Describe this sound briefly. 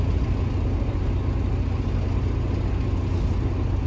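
Cabin of a Mercedes-Benz OH1830LE bus, its Mercedes OM926 six-cylinder diesel running with a steady low rumble.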